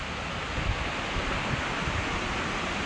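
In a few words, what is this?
waterfall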